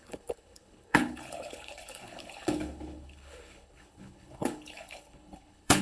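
A thin jet of water from a bidet jet spray streams and splashes into the water of a toilet bowl. Four sudden knocks come about a second and a half apart as the plastic commode seat and lid are pressed down by hand to aim the jet downward.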